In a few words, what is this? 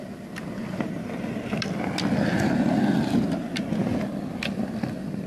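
roller skis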